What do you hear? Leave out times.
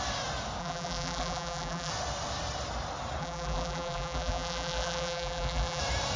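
Small toy quadcopter's motors and propellers buzzing steadily as it hovers low, the pitch wavering slightly as the throttle changes.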